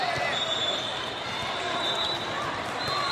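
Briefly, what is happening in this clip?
Volleyballs being hit and bouncing on indoor courts, mixed with players' shouts and a crowd talking, in a large hall.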